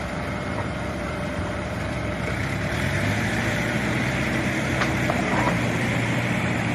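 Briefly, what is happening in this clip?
Truck-mounted concrete boom pump and forced mixer machinery running steadily.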